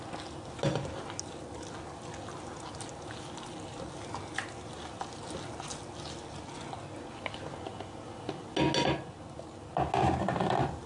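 Hand kneading flour into a soft yeast-free dough in a glass bowl: faint squishing and light clicks, with a sharp knock about half a second in. Near the end come two short clusters of louder knocks and clatter from the bowls being handled.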